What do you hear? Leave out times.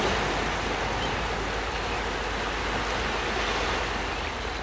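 Surf washing against a rocky lava shoreline: a steady rushing noise.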